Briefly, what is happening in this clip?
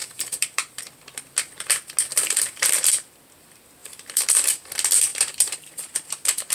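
Foil blind-bag wrapper crinkling and rustling in dense bursts of sharp crackles as it is cut with scissors and pulled apart by hand, with two short pauses.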